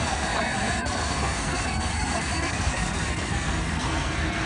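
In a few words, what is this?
steam locomotive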